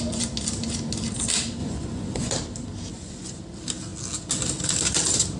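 Clicks and rattles of an HP ProBook 450 G5 laptop motherboard being worked loose and lifted out of its chassis: a sharp click about one and a half seconds in, another a second later, then a quick run of rattling clicks near the end.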